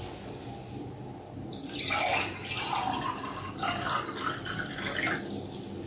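Water poured from a glass bottle into a glass tumbler, a splashing trickle that starts about two seconds in and stops shortly before the end.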